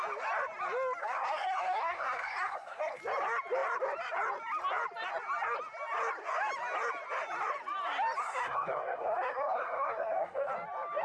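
Many sled dogs yipping, howling and whining all at once in a continuous, overlapping din: the eager clamour of a sled team being harnessed for a run.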